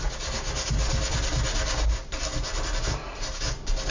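Hand sanding thin wooden planking, a small piece of sandpaper rubbed over the cut edge in repeated uneven strokes with short pauses, shaping a curve.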